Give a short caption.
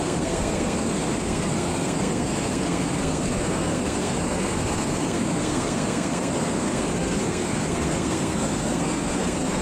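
A river in full flood, muddy and swollen, rushing past: a loud, steady rush of churning water.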